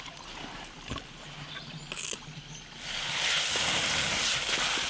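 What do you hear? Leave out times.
Chicken curry simmering in a pan.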